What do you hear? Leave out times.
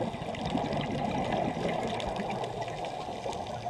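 Muffled underwater noise of scuba diving.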